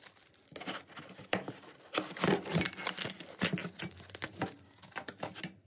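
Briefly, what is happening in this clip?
Cardboard carton being unpacked: flaps and tape scraping and tearing, and foam packing rustling.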